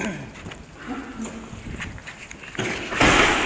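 Footsteps and handling noise from a body-worn camera carried through a doorway. About two and a half seconds in there is a loud, short rush of rustling.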